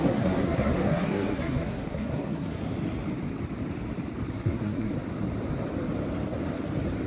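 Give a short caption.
Ocean surf breaking on a sandy beach: a steady, heavy rush of waves that swells louder a few times as sets come in.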